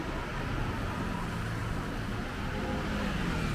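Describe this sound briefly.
Street traffic: motor-vehicle engines running close by over a steady traffic rumble.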